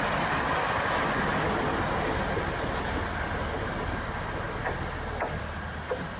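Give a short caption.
DR1B diesel multiple unit running past close by and pulling away, its rumble fading steadily as it recedes.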